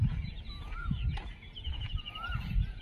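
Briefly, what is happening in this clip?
Birds calling outdoors.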